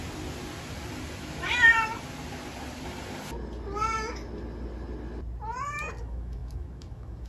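A domestic cat meowing three times, short calls about two seconds apart, the first the loudest.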